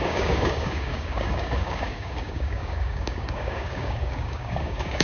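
Steady rushing of river water flowing, with a low rumble underneath and a couple of sharp clicks near the end.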